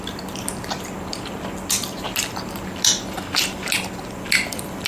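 Crunchy food being bitten and chewed close to the microphone: sharp, crisp crunches about twice a second, starting about one and a half seconds in.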